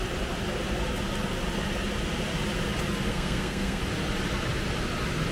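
Steady urban background noise: a constant low rumble with no distinct events.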